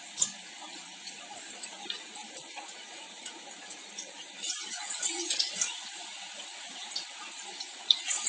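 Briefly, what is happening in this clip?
Battered cauliflower and potato pakoras deep-frying in hot oil in a kadhai.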